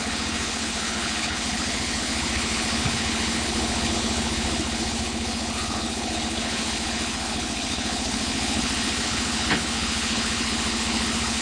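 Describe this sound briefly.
Large vertical band saw running steadily with a constant hum, its blade cutting teak planks; a high hiss from the cut comes and goes as boards are fed through.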